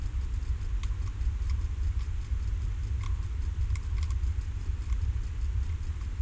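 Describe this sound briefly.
Hedgehog eating from a metal bowl: small, irregular clicks and crunches of chewing, over a steady low hum.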